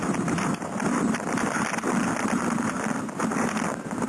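Strong wind buffeting the camera microphone: loud, rough rumbling noise that swells and eases in gusts.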